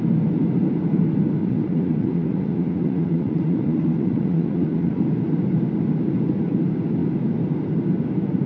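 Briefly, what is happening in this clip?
Steady cabin roar of a Boeing 737-800 on final approach, heard from a window seat over the wing: its CFM56-7B engines and the rush of air over the airframe, with the flaps extended. The roar stays even, deep and low-pitched throughout, with no touchdown yet.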